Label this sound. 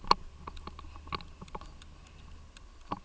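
back-up alarm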